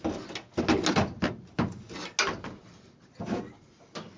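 A pickup truck tailgate clunking and knocking on its hinge as it is wiggled side to side and pulled off its hinge pins, in a quick, irregular series of short knocks that thins out toward the end.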